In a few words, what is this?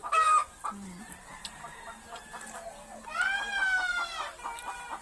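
rooster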